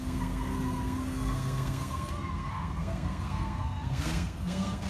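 A motor vehicle running with a steady low hum, over which a long, slightly wavering high squeal sounds in the first half. Near the end there is a brief whoosh.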